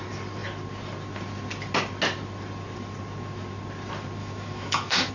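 A person signing silently: a few short, sharp clicks and taps from the signing, two close together midway and a louder one about a second before the end, over a low steady hum.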